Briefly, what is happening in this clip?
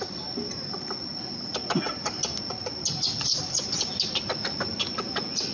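Baby macaque giving many short, high-pitched squeaks in quick runs, over a steady high insect drone.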